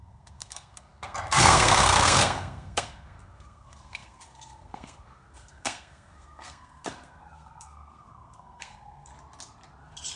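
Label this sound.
power driver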